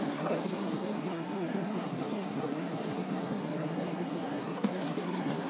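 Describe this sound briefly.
Steady rush of a fast-flowing creek running over riffles and rocks.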